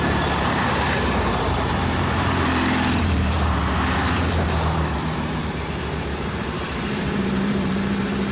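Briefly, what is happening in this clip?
Air-cooled flat-four engines of classic Volkswagen Beetles running at low speed as the cars creep past in a line.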